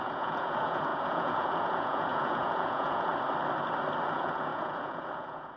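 Audience applauding in an old live concert recording, a dense, steady clapping that fades out near the end.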